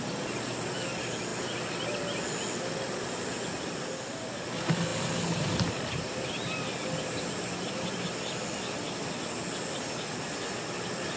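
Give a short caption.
Outdoor ambience of insects and birds.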